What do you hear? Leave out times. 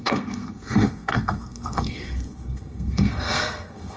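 Scattered light knocks and clicks of tools and parts being handled during car repair work.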